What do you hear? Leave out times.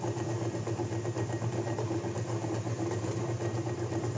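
T-MAX GSL-series plastic granulator running steadily, its electric-motor-driven cutting rotor grinding polypropylene sack twine into granules with a constant hum and a gritty cutting noise.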